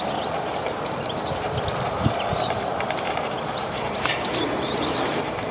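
Songbirds chirping and calling in short high notes over a steady background hush, with a single dull thump about one and a half seconds in.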